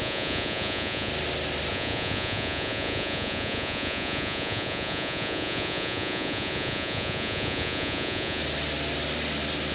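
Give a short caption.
Ride-on power trowel's engine running steadily under load as its twin rotors spin the trowel blades over fresh concrete.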